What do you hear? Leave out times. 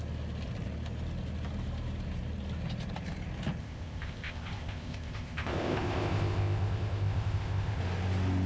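Jet ski engine running low and steady.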